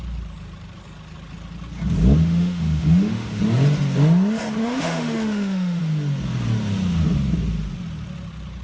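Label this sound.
car engine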